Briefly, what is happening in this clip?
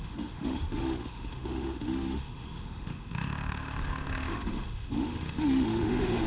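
250cc dirt bike engine racing off-road, the revs rising and falling constantly as the throttle is worked.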